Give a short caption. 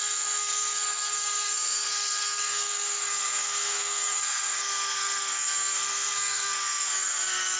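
Dremel rotary tool on a flexible shaft, drilling small holes with a small bit through a cracked wooden rifle forend.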